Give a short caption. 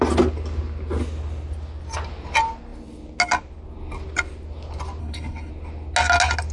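Sharp metallic clinks and taps at irregular intervals as a 3/4-inch knockout is punched and twisted out of a galvanized steel square electrical box with pliers.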